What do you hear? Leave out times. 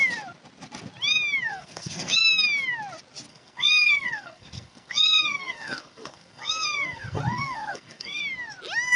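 Two young kittens, about two and a half weeks old, mewing repeatedly.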